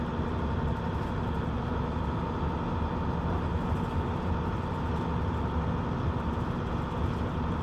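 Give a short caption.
Leyland Atlantean double-decker bus's rear-mounted Leyland 680 diesel engine, heard from the back seat just in front of it, running steadily as the bus drives along the road.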